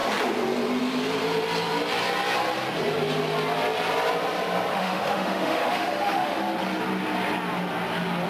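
NASCAR stock car's V8 engine at speed on a qualifying lap around the oval, a loud steady engine note whose pitch rises and falls gradually as the car goes through the turns and down the straights.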